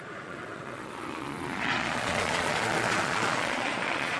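Diesel freight locomotives, a GP38-2 and a GP9RM, running at a distance with a low steady engine drone. A broad rushing noise swells about two seconds in and fades near the end.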